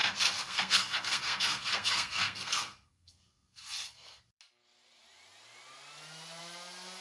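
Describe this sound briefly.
WoodRiver No. 4 bench plane taking quick repeated strokes, shaving the excess maple of an inlaid ring flush with the board.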